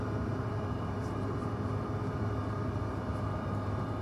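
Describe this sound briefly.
Cabin noise of a Bombardier CRJ1000 climbing out after takeoff: its two rear-mounted General Electric CF34 turbofans give a steady hum with several constant tones over an even hiss of air.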